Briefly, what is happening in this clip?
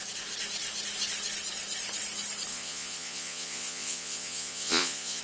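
A gauze pad rubbed repeatedly along a bare aluminum beam, wiping conditioner off the freshly abraded surface.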